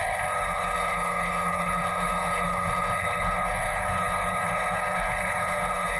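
Motors and propellers of a small RC camera aircraft, heard from its onboard camera: a whine of several close pitches that drops a little at the start and then holds steady. Low wind rumble on the microphone runs underneath.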